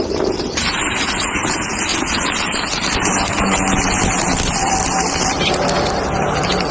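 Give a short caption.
Thermite rail-welding charge burning in its crucible and running into the mould, making a steady rushing hiss.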